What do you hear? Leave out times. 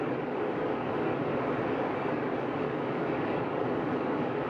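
Steady cabin noise of a jet airliner in cruise: an even rush of engine and airflow noise, heard inside the cabin at a window seat by the wing.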